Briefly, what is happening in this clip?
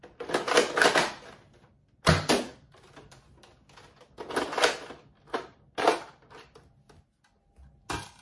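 Plastic toy dart blaster being worked by hand: repeated bursts of rapid plastic clicking and rattling, each opening with a sharp snap, with short pauses between.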